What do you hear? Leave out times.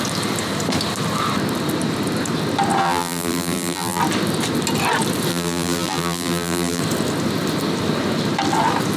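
Paratha frying in oil on a flat griddle, a steady sizzle, with metal spatulas clacking on the griddle.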